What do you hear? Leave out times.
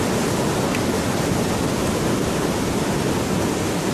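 Steady, unchanging rushing noise like pink noise, with no rhythm or swell: the masking sound of a subliminal track, under which the affirmations are hidden.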